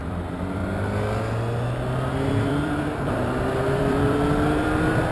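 Yamaha FZ6 motorcycle's inline-four engine pulling under acceleration: its pitch climbs steadily, drops back at each upshift and climbs again, growing louder. Wind rush is heard behind it.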